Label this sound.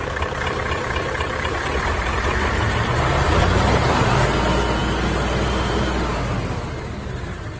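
diesel engine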